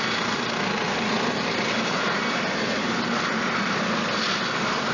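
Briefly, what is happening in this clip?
Airbus Helicopters EC155B1 twin-turbine helicopter running on the ground with its rotors turning, ahead of take-off.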